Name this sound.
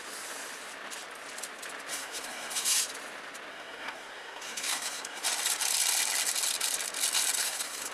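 paper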